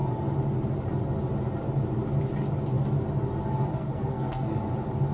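A steady low hum throughout, with scattered light clicks and rustles from plastic claw clips and hands working through hair as it is sectioned.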